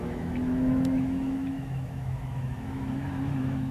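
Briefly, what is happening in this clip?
Opel Astra race car's engine heard from a distance, revving up and down repeatedly as the car accelerates and slows through a slalom course.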